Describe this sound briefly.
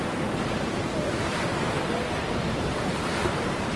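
Small waves washing steadily onto a sandy shore, with wind buffeting the microphone.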